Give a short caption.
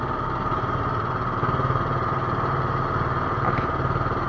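Outrigger fishing boat's engine running steadily as the boat moves under way, with water washing along the hull.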